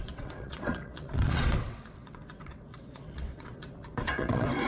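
Air fryer basket being handled and slid into the air fryer: a run of light plastic and metal clicks and rattles, with one louder knock about one and a half seconds in.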